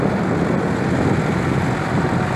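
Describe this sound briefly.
Diesel engines of Massey Ferguson tractors running hard under load, hauling a trolley piled with sugarcane out of soft ground: a loud, steady, rough engine noise.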